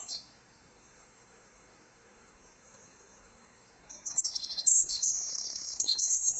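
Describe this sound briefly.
Bird calls in three bursts of high chirps and quick sweeping notes.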